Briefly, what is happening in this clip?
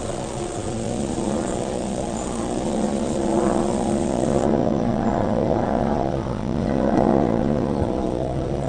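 A steady engine drone, a hum of several held tones that swells and eases slightly in loudness.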